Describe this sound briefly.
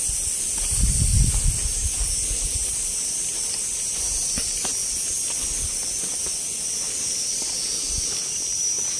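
Steady high-pitched drone of insects.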